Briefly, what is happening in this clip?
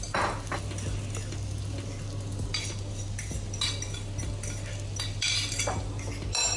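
Kitchen utensils clinking and knocking against ceramic bowls and plates, about a dozen sharp clinks.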